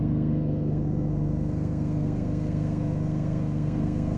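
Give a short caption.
Outboard motor of a small aluminium fishing boat running steadily at cruising speed, with a constant even drone, under wind and water noise.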